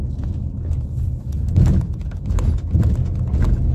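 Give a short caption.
Low, steady rumble of a car's engine and tyres heard from inside the cabin while driving slowly.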